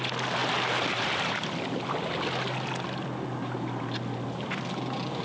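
Boat engine running with a steady low hum, under a hiss of wind and water along the hull.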